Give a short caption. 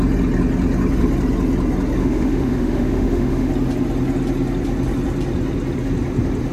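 LS-swapped V8 engine in a 1962 Lincoln Continental idling as the car creeps slowly along.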